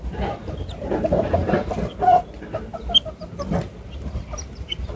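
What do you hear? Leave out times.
Young wild chickens clucking softly on and off while they peck rice grains, mixed with short sharp taps of their beaks pecking.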